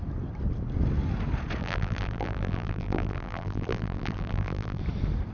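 Wind buffeting an outdoor microphone: a steady low rumble, with scattered short ticks over it.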